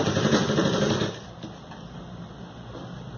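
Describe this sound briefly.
Sewing machine stitching through cotton fabric in three runs.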